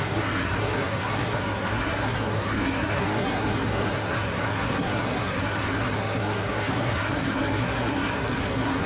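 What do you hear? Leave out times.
Steady low mechanical hum.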